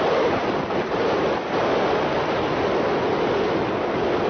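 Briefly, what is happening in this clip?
Steady rush of wind over the microphone of a small camera strapped to the back of a golden eagle in flight.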